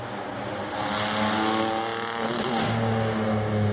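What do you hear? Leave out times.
Hillclimb race car's engine pulling hard.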